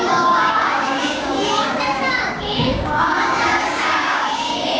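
A class of schoolchildren calling out together, many overlapping voices at once with no break.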